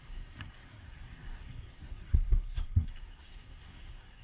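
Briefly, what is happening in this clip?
ATV engine idling as a steady low rumble, with several heavy low thumps on the microphone.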